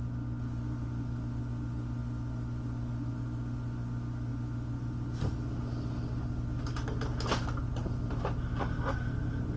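Hot air rework station running, its handpiece blower humming steadily as it blows hot air onto a chip on a circuit board to melt the solder. A few light clicks and ticks come in between about seven and nine seconds in.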